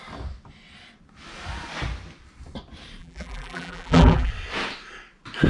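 Bathroom cabinet doors being handled and shut: soft handling noise, then two sharp knocks, one a little past three and a half seconds in and another near the end.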